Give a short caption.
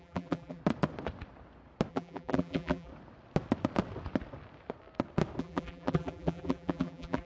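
Japanese starmine fireworks.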